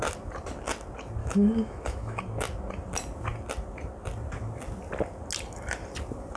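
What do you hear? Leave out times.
A person chewing a mouthful of food close to the microphone, with many wet mouth clicks and smacks and a few short hummed sounds.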